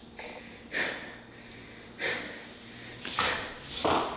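Heavy breathing from exertion: about five short, sharp breaths spaced roughly a second apart, at the strain of the final rep of a hamstring exercise.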